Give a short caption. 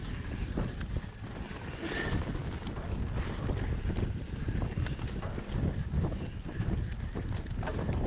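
Enduro dirt bike being ridden, its engine running under heavy wind buffeting on the microphone, with scattered knocks from the bike over rough ground.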